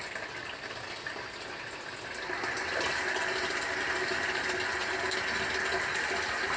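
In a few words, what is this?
hose filling tank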